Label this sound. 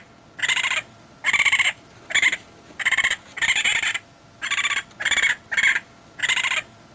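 raccoon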